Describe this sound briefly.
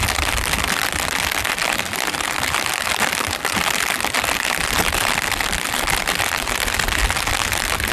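Steady light rain falling: an even hiss made of many small drop ticks, over a low rumble.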